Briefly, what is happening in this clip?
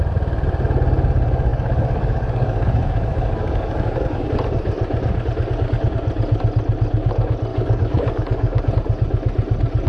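Yamaha FZ25's single-cylinder engine running while the bike is ridden.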